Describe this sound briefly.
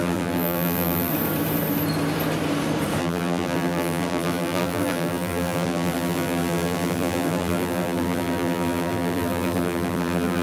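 Long-reach demolition excavator running steadily, its diesel engine and hydraulics working the jaw attachment in the building's wreckage. A constant engine hum with an even noise over it, its pitch shifting slightly now and then.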